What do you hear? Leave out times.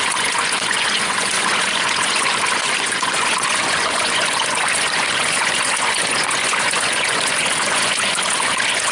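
A river stream flowing and trickling steadily, with a campfire crackling in small, sharp pops and ticks scattered through it.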